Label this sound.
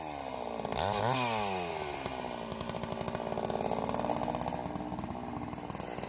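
chainsaw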